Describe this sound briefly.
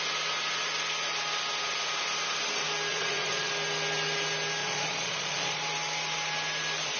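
Router on a CNC Mogul machine running steadily as its bit cuts the final, through pass around a cedar fence-board tile, about 0.2 inch deep at 75 inches a minute.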